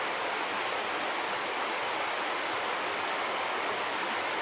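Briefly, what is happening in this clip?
Steady, even rush of flowing water, like a nearby mountain river.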